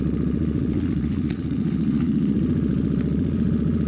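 Cruiser motorcycle's engine idling with a steady, pulsing beat, dipping briefly about one and a half seconds in and then running slightly louder. The engine has new timing chains and a new clutch.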